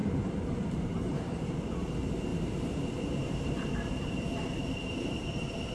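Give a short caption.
A Tyne and Wear Metro train pulls into an underground station platform.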